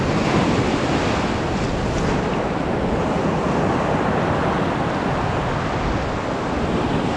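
Blizzard wind buffeting the microphone over sea surf washing on the rocks: a steady, unbroken rush of noise.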